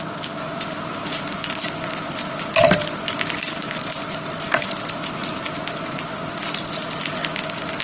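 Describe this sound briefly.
Small metal thumb cuffs handled close to the microphone: light metallic clinks and clicks throughout.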